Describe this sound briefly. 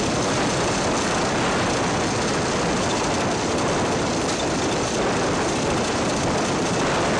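DL2 motor draisine running steadily along the track: its engine and wheels on the rails make a loud, even, unbroken noise.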